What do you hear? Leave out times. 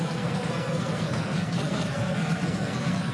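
Steady background noise of a football stadium crowd, an even hubbub from the stands with no single shout or whistle standing out.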